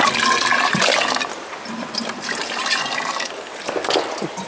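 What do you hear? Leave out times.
Liquid poured and splashing in several stretches, with short knocks and clinks from a metal pot, its lid and glass bottles being handled.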